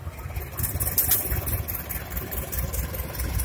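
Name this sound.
diesel locomotive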